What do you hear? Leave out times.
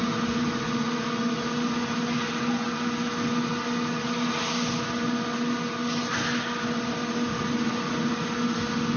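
Motorcycle assembly-line noise.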